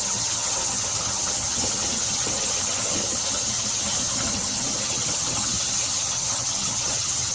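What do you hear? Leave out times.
Whole small carp (chara pona), rubbed with salt and turmeric, sizzling loudly in hot oil in a nonstick kadai just after being put in. The hiss is steady throughout.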